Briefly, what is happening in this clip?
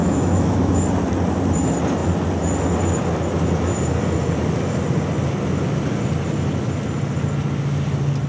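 Loaded Kenworth log truck and trailer going past, with engine and tyre noise that fades steadily as it drives away.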